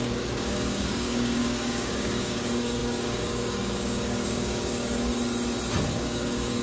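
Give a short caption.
Large hydraulic molding machine running, its hydraulic pump and motor giving a steady hum with a few fixed tones, unchanging throughout.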